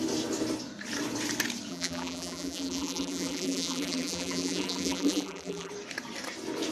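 Small dog licking and eating chicken from its bowl: a continuous run of wet licking and smacking sounds as it cleans the bowl out.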